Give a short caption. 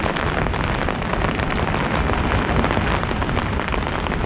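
Rain falling on an umbrella overhead: a steady hiss with many sharp ticks of single drops striking the canopy.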